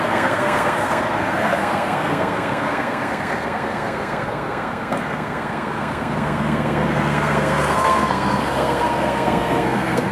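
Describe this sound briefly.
Steady motor-vehicle road noise, a rushing hum with engine and tyre tones that slide slowly down in pitch a few times, as vehicles drive or pass.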